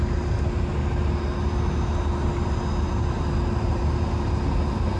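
Steady low rumble of idling diesel utility trucks, with a steady hum running under it.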